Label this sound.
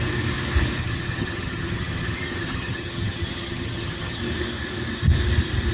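rumble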